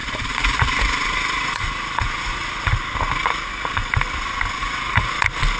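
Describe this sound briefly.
Off-road motorbike running along a rough trail, its engine muffled, with frequent knocks and bumps.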